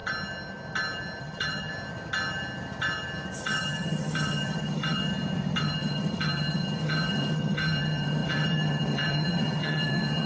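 Diesel locomotive bell ringing steadily, about one and a half strikes a second, as a Florida East Coast GE ES44C4 rolls slowly past. The locomotive's diesel engine comes in as a low rumble about three seconds in, and the bell grows louder toward the end as the engine draws level.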